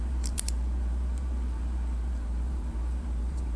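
A few faint, sharp plastic clicks as a small cassette-tape transforming toy's parts are worked by hand, its bottom wheels being pulled out, over a steady low hum.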